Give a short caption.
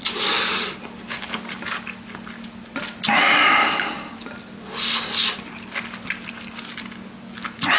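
Close-up eating sounds.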